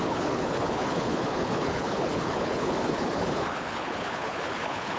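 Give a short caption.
Fast mountain stream rushing over boulders.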